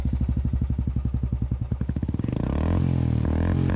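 Royal Enfield Classic 350's single-cylinder engine breathing through an aftermarket Bazooka silencer: a heavy, even thump at idle, then revved up a little over two seconds in, the beat quickening into a higher note that holds.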